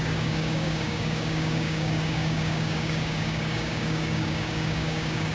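Steady rushing hum of large ventilation fans running in a hot metal building, with a constant low drone under it.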